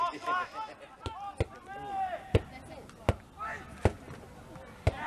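Voices calling out on an outdoor football pitch, with about six sharp knocks at uneven intervals in the second half.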